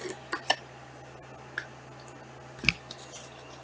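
Trading cards being handled: a sharp click at the start, a few softer clicks within the first second and another about three seconds in, over a faint low steady hum.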